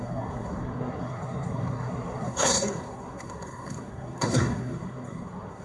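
Heavy diesel engines of tow trucks and an excavator running steadily during a truck recovery. Two short, loud noises cut through, about two and a half and four and a half seconds in: the first hissing or scraping, the second a heavier clank.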